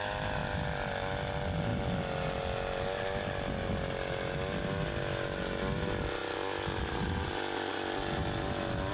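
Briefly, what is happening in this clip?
Power ice auger drilling a hole through lake ice, its motor running with a steady whine that wavers slightly as the bit bites.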